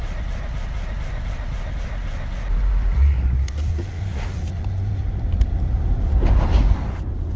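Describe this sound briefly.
Hyundai Veracruz SUV driving on the road, heard from inside the cabin: a steady low rumble of engine and tyres.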